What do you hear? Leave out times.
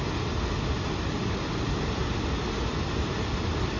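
The Upper Tahquamenon Falls, a broad waterfall, pouring steadily: a continuous deep rush of falling water with no break or change in level.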